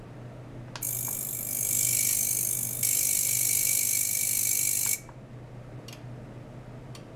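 Ultrasonic oscillation driven into a water tank: a loud hiss with a steady high whine switches on about half a second in, grows louder in two steps, and cuts off abruptly about four and a half seconds in. A few faint clicks come before and after it.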